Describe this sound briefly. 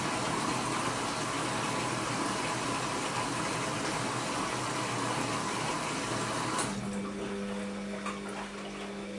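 Bosch WAB28220 washing machine taking in water.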